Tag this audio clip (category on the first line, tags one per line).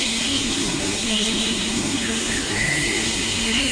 Soundscapes > Nature
phenological-recording
field-recording
natural-soundscape
Dendrophone
sound-installation
artistic-intervention
modified-soundscape
data-to-sound
soundscape
weather-data
alice-holt-forest
nature
raspberry-pi